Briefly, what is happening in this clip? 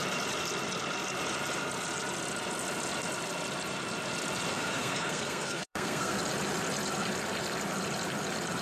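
Large lathe turning a steel bar while a trepanning tool cuts a deep bore, with coolant pouring over the cut: a steady machine running sound with a faint steady whine over an even rush of flowing coolant.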